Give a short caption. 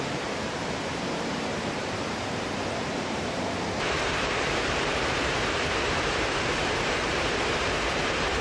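Water pouring over a wide low dam spillway: a loud, steady rush that changes in level several times.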